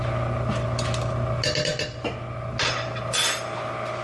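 A metal spoon clinking and tapping against a glass jar and the pot while minced garlic is scooped into the pot: sharp clinks in quick clusters about one and a half seconds in and again near the end, over a steady background hum.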